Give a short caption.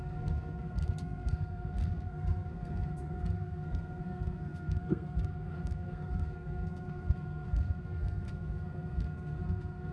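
Cabin noise of an Airbus A321 taxiing, heard from a window seat beside the wing: a steady low rumble from the idling engines and the rolling wheels, with a steady high whine over it.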